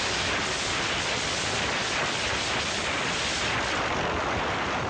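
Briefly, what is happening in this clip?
Motorcycle engines running hard and continuously as two motorcycles circle the vertical wall of a wall-of-death drum.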